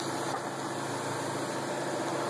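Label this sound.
engine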